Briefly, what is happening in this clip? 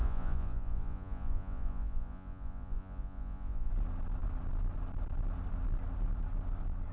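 Loud road and engine noise inside a moving vehicle's cabin: a heavy low rumble under a steady engine drone.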